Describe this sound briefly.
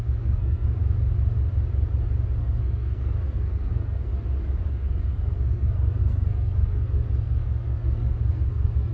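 Tugboat diesel engines running steadily, heard inside the wheelhouse as a low rumble with a fast, even throb.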